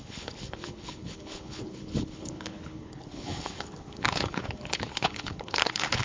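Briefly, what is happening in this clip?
Cacao powder being sifted through a fine mesh sieve: a run of soft scratchy taps and rattles from the shaken sieve.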